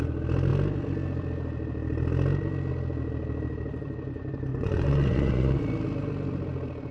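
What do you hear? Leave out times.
Motor scooter engine running under way.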